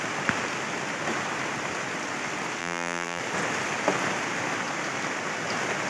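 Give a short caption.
Steady rain falling on floodwater, with a few faint knocks now and then.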